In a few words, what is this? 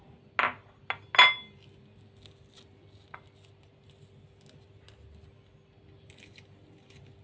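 knife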